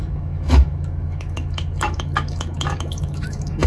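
Green tea poured from a glass bottle into a nonstick frying pan, dribbling and dripping onto the pan in a run of small ticks, with a soft knock about a second in. The liquid is added to warm grilled eel fillets in the pan.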